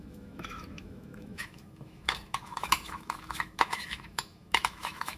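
Metal spoon stirring a thick chili-paste sauce in a glass bowl, clinking against the glass. The clinks are sparse and faint at first, then louder and several a second from about halfway through.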